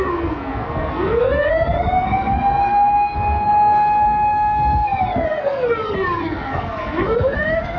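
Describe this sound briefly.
Vehicle siren wailing in long, slow cycles.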